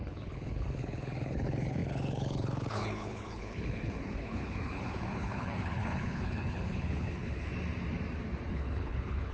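Engine of a moving road vehicle accelerating, its pitch and loudness rising for about three seconds until a sudden break like a gear change, then running steadily with road and wind noise.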